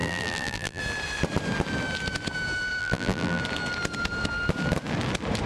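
Ground-level firecracker battery (batteria alla bolognese) going off: a fast, unbroken chain of loud firecracker bangs. A long whistle glides slowly down in pitch over the bangs and stops about five seconds in.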